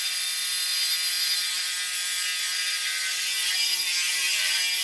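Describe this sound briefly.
Cordless Metabo SSE 18 LTX BL reciprocating saw cutting through cast iron pipe: a steady motor whine under a harsh metal-on-metal rasp from the blade.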